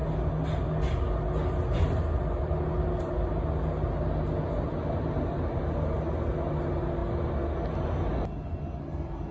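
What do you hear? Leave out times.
Cabin noise inside a Solaris Urbino 18 electric articulated bus: a steady low rumble with a faint hum that comes and goes, and a few light rattles.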